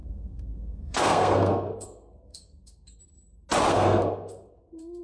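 Two shots from a Smith & Wesson M&P Shield .45 ACP pistol, about two and a half seconds apart. Each is loud, with a ringing echo off the indoor range that dies away in under a second.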